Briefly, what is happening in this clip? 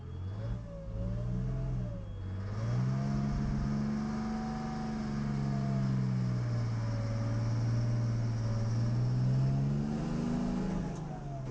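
Record-attempt tractor's engine heard from inside the cab, accelerating hard through the gears from a standing start.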